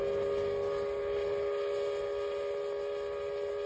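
Steam whistle of the 1912 Swiss lake steamer Neuchâtel sounding one long, loud, steady blast on two notes at once, like a chord, blown by a pull on its cord from the wheelhouse.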